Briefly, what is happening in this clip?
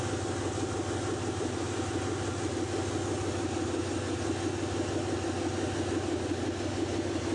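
Rebuilt 368 cubic-inch Lincoln Y-block V8 running on an engine run stand.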